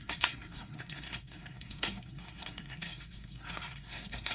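Hands handling a small, just-opened lip mask package: irregular crinkling and light clicks of the packaging.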